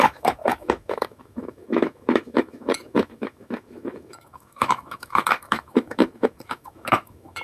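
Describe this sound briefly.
Chalk and clay being bitten and chewed, crisp crunching in clusters of rapid cracks with brief pauses between bites.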